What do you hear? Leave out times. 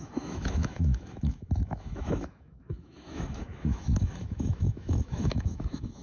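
An animal with its head inside a cardboard box, making a rapid, irregular run of short low puffs and bumps against the cardboard.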